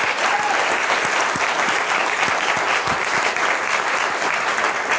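A studio audience applauding steadily, with a brief whoop about half a second in.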